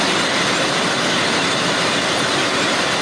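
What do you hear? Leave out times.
Plasser & Theurer PM 1000 URM track formation rehabilitation machine at work: a loud, steady, dense mechanical din.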